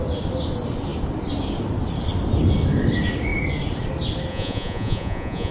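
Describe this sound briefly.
Small birds chirping, many short repeated calls throughout, over a steady low rumble of outdoor background noise.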